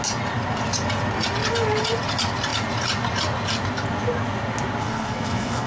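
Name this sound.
simmering pot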